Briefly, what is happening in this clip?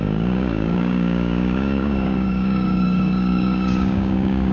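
Motorcycle engine running under way.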